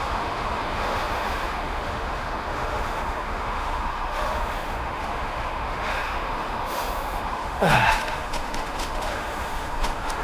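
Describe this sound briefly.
Wind rushing over a handlebar-mounted GoPro's microphone with road noise while riding a road bike on a busy road, a steady rumbling hiss.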